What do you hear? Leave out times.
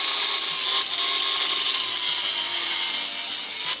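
Cordless DeWalt cutoff tool cutting through a metal seat bracket, its abrasive wheel grinding steadily with a faint wavering whine.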